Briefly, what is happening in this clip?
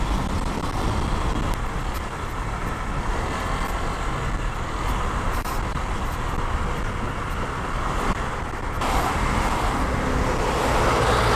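Motorcycle riding along a highway: a steady rush of engine and road noise heard from the bike.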